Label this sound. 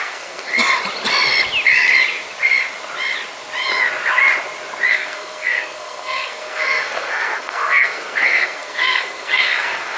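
bird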